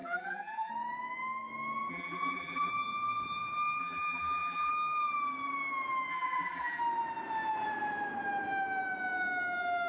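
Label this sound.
fire truck siren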